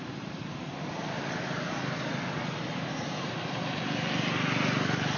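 A motor vehicle passing by: a low steady hum with a hiss that builds, is loudest about four and a half seconds in, then starts to fade.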